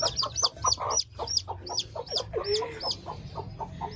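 Desi chicks peeping loudly and rapidly, short high calls each rising then falling, several a second, as a chick is held in the hand. A desi hen clucks lower beneath them.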